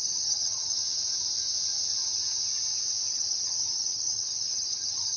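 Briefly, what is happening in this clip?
A steady, high-pitched insect chorus, unchanging.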